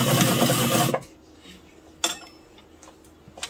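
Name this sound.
sewing machine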